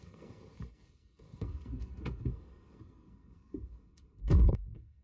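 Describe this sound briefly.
Gear being loaded into the cargo area of a Honda Freed+: irregular knocks, bumps and rustling as items are set down.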